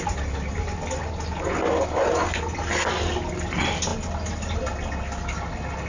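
Hand handling of a small plastic project box with air tubing attached: a few soft knocks and rustles between about two and four seconds in, over a steady low hum.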